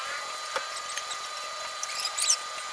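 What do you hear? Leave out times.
Computer mouse being clicked and slid across the desk: a scatter of short, sharp clicks and scrapes.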